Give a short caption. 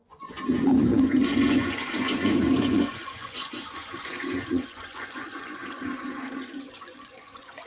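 Toilet flushing: rushing, swirling water with a steady low hum.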